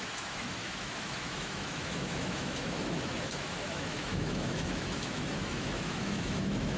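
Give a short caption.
Steady rain falling.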